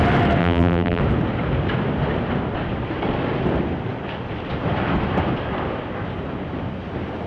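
Precision cutting charges detonating on the steel bridge truss: it opens with a loud blast, followed by a long rolling rumble with scattered cracks as the cut steel span collapses and crashes into the water, slowly dying down. The sound cuts off suddenly near the end.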